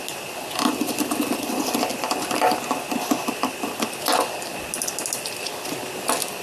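Light ticking and a few sharp clicks, about four louder ones spread through it, as a small precision screwdriver turns tiny screws that hold a circuit board into a plastic handheld case and the case is handled.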